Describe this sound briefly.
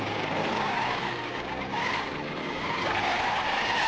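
Car tyres squealing repeatedly in long wavering screeches as an old car takes the garage turns at speed, over its running engine, on an old film soundtrack.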